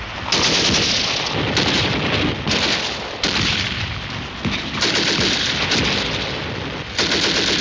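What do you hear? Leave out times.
Sustained battlefield gunfire: rifles and automatic weapons firing in dense, overlapping volleys and bursts.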